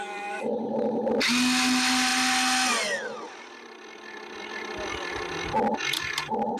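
Electric motor whine of RC construction models, in short stretches that start and cut off abruptly, one whine falling in pitch as the motor slows down about halfway through.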